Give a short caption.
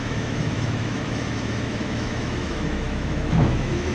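JCB telehandler's diesel engine running as the machine manoeuvres to clear manure from the shed.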